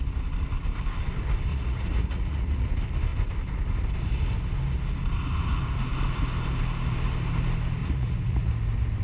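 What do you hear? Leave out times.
Sport motorcycle riding along at a steady cruise: the engine runs at a fairly even pitch under a heavy low rumble of wind on the bike-mounted microphone.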